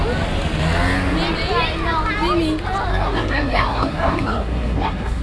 amsterdam, leidsegracht, a school children group
on a hot summer noon, a larger group of dutch school kids walking long the channel
city scapes international - social ambiences and topographic field recordings
Amsterdam, The Netherlands, 11 July